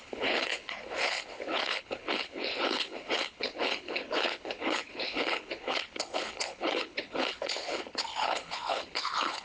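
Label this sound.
ice chewing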